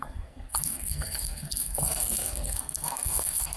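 Close, scratchy rustling that starts about a second in and lasts about three seconds, with small crackles through it: hand and body movement near the microphone.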